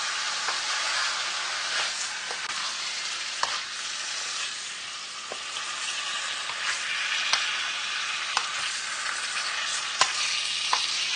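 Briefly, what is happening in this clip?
Chicken pieces, broccoli and yellow pepper sizzling steadily in a pan as they cook, with scattered light clicks while a utensil stirs them.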